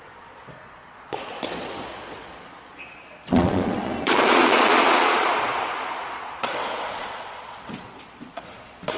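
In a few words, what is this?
baseball pitch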